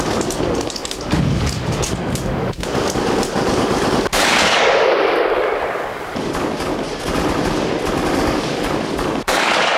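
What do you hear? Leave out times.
Battle soundtrack of rapid automatic gunfire, dense and continuous.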